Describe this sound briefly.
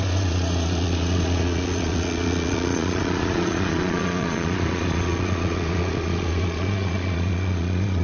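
Big Bud 16V-747 tractor's Detroit Diesel 16V-92 two-stroke V16 running steadily under load as it pulls a tillage implement.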